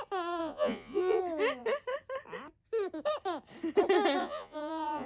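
A baby laughing and squealing loudly in a string of short, high-pitched bursts that slide up and down in pitch, with a brief pause about three seconds in.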